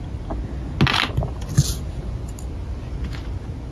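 Small parts of an alternator brush holder clicking against each other as they are handled: a quick cluster of two or three sharp clicks about a second in, then one fainter click.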